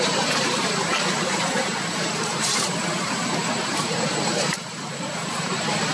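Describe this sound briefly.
Steady background noise of a motor vehicle's engine running and road traffic, with a few faint clicks.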